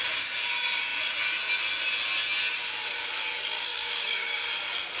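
Angle grinder grinding the steel of an excavator bucket, a steady hissing grind with a faint motor whine underneath.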